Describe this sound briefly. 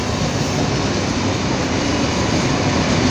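RVR-built class 412 electric multiple unit rolling into the station at low speed.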